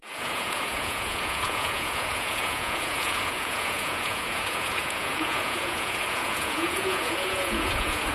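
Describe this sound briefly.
Heavy rain falling on a flooded paved street, a steady hiss of drops striking standing water and paving tiles.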